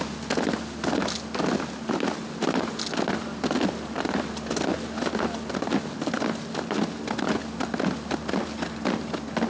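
Boot footsteps of a file of soldiers marching over a dirt parade ground: a steady run of short scuffing steps, two or three a second, over a faint steady hum.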